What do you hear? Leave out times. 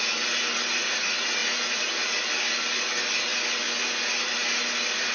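Iroster 600 coffee roaster running steadily.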